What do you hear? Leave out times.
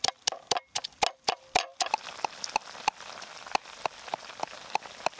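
Green chilies pounded with a pestle in a wooden mortar.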